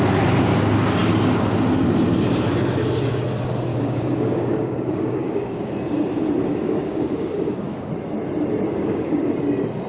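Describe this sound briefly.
Indian Railways diesel locomotive passing close by.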